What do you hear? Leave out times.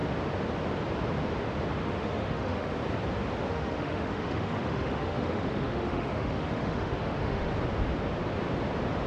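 Rapids of the James River in flood, a steady, loud rush of high water pouring through churning standing waves.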